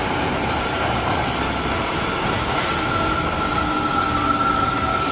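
Subway train running along the platform, a steady rumble with a level, high-pitched squeal that grows louder from about two seconds in.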